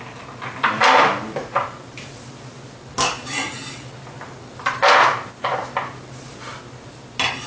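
A chef's knife blade scrapes diced raw pumpkin across a wooden cutting board and into a plastic bowl, four strokes in all. The strokes about one and five seconds in are the loudest.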